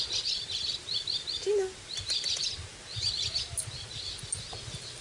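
Wild songbirds singing, a string of short, quick, high-pitched chirping phrases repeating one after another.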